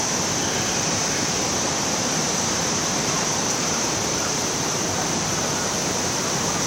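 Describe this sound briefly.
Steady, even rushing of distant ocean surf and breeze, with a thin steady high hiss on top and no single sound standing out.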